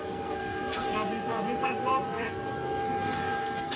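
Steady hum of machinery inside a submarine compartment, several held tones over a noisy background, with a click about a second in. Faint crew voices come and go for a second or so near the middle.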